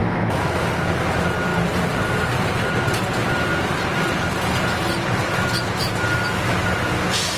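Diesel engines of Cat 657G wheel tractor-scrapers running steadily under load, with a faint high beep repeating at intervals.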